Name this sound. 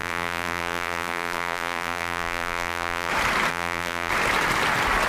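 applause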